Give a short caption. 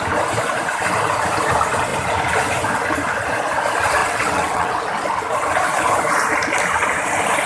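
A swollen, fast-flowing river rushing over rapids: a steady wash of turbulent water.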